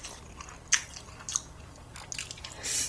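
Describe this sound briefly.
Buldak spicy stir-fried instant noodles being slurped and chewed close to the microphone: a string of short, sharp slurps.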